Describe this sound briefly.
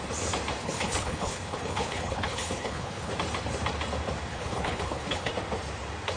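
JR 2700 series diesel express train passing close by, its wheels clattering over rail joints over a low engine rumble.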